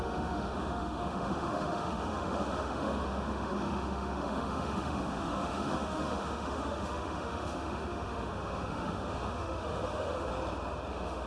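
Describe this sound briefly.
Two JNR Class DD51 diesel-hydraulic locomotives coupled in tandem, their engines running under power as the train accelerates away from the platform.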